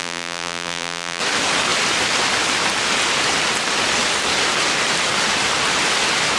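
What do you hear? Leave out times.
Steady rain falling through wet forest foliage, an even hiss with a few louder single drops.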